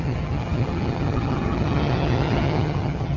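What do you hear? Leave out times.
Scania P280 fire engine's diesel engine running as it crosses a junction and drives past, over steady rumble of town traffic.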